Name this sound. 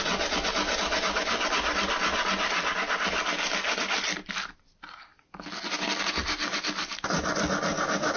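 scrub brush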